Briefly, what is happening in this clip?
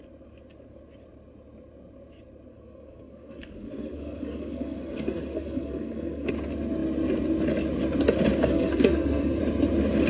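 Excavator's diesel engine running low and steady.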